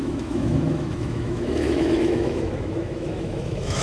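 A car engine rumbling loudly and revving up a little about half a second in and again around two seconds, with a short loud hissing burst near the end.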